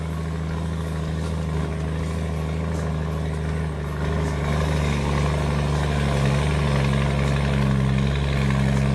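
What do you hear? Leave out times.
Scania truck's diesel engine with a straight-through exhaust running at low revs, a steady low rumble.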